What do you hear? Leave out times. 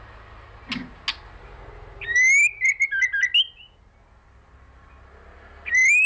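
White-rumped shama calling: groups of sharp, loud clicking call notes, mixed with short rising whistles and quick chattering phrases.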